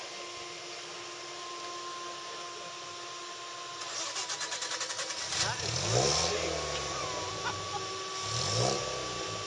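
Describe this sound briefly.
Series Land Rover engine labouring up a steep rock climb, with a steady whine throughout.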